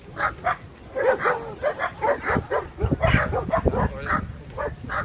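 Dogs barking and yipping in quick, irregular short barks, several a second.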